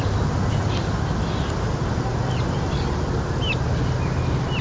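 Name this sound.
parrot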